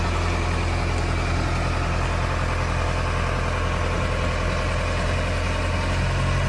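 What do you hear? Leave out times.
Engine running at a steady idle, its note shifting slightly a couple of times.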